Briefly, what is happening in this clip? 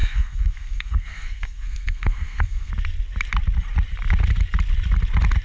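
Mountain bike ridden fast down a rough forest trail, with a loud, constant rattle from the action camera shaking in its mount over a low rumble from the ride.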